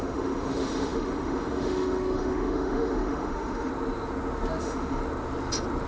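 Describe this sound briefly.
Steady road and engine noise of a car driving, heard from inside the cabin, with faint talk at times.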